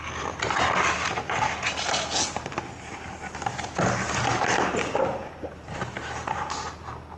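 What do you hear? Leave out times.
Pages of a large hardcover picture book being turned and handled.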